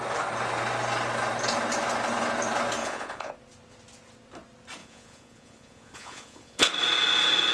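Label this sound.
milling machine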